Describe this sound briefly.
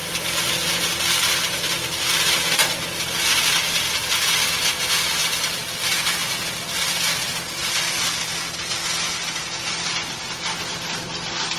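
Tractor-driven fodder blower running steadily: a constant rushing hiss over a low machine hum, with irregular crackling from chopped grass passing through it.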